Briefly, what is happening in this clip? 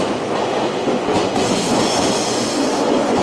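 JR Kyushu 813 series electric train pulling out and accelerating past.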